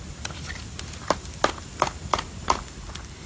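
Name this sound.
can lid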